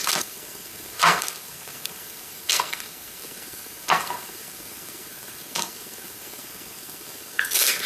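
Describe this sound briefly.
Close-up handling noises.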